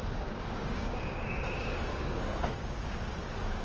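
Wind rushing over the microphone of a camera on a moving bicycle, a steady low rumble, over city street traffic. A faint high squeal comes in briefly about a second in.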